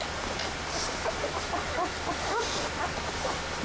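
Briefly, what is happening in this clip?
Week-old Airedale terrier puppies squeaking and whimpering while jostling to nurse.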